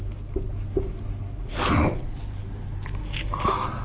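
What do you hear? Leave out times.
Whiteboard marker writing on a whiteboard: faint taps and light scratches of the tip as letters are written.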